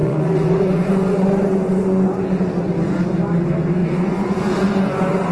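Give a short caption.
Several autocross race cars' engines running as the cars lap the track. A steady low engine drone holds throughout.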